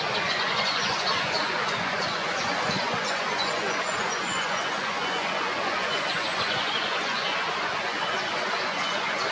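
Steady outdoor background hiss with faint, high bird chirps and calls scattered through.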